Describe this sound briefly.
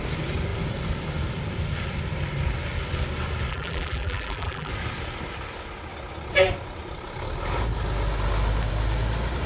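1998 tandem-axle dump truck's diesel engine running as the truck drives around.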